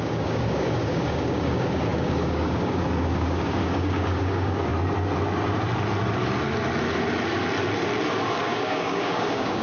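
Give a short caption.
Modified dirt-track race cars' V8 engines running hard as the field laps the track, several engines overlapping with their pitch rising and falling as cars accelerate and pass.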